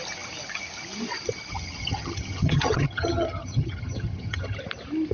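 Floodwater sloshing and splashing as people wade through it, with a few heavier splashes just before three seconds in. The sound then drops to quieter outdoor ambience with scattered small clicks.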